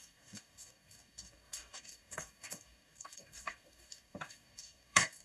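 A metal spoon mixing canned tuna with chili powder on a plate: faint, irregular scrapes and light clicks of the spoon against the plate, with one sharper clink about four and a half seconds in.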